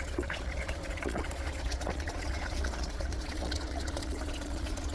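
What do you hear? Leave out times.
Steady trickling water with a faint steady hum, broken by a few sharp clicks.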